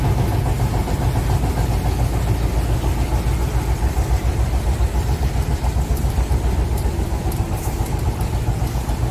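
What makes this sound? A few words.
boat engine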